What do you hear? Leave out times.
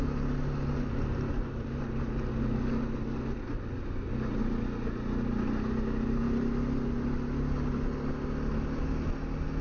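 Motorcycle engine running steadily at cruising speed, heard from the rider's own bike, its pitch shifting slightly a couple of times.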